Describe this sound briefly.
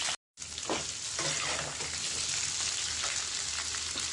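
Pointed gourd (parwal) and potato pieces sizzling and crackling in hot oil in a frying pan, stirred with a metal spatula.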